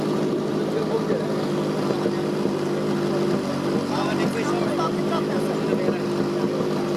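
Fire-sport pump engine running steadily with a constant loud hum, waiting for the start of the fire attack, with faint voices in the background.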